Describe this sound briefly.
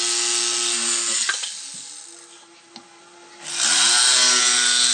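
A power tool's electric motor running at a steady high speed.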